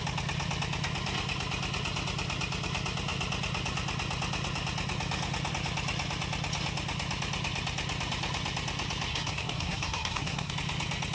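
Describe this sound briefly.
Engine of a small portable water-well drilling rig running steadily under drilling, with a fast, even beat.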